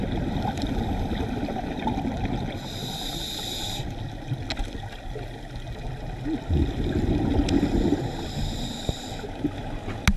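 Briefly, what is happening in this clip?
Scuba diver breathing through a regulator, heard underwater through a camera housing: short hissing inhales alternate with longer, louder bubbling exhales.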